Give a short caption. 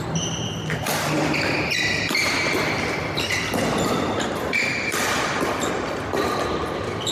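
Badminton rally.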